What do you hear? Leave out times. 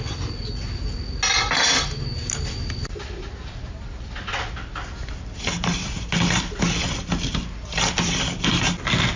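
Hand drill boring a small hole into a wooden board.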